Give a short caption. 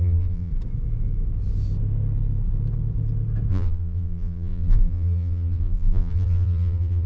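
Turbocharged Acura RSX's four-cylinder engine pulling the car along, heard from inside the cabin, on a test drive of a freshly replaced clutch.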